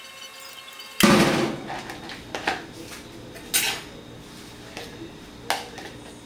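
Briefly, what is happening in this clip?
A metal spoon and a hand grater knocking and scraping against a plastic tub as grated bar soap is scooped out.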